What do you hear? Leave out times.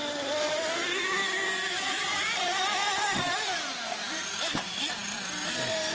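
Small two-stroke nitro engines of radio-controlled monster trucks revving up and down, several high whines overlapping and rising and falling.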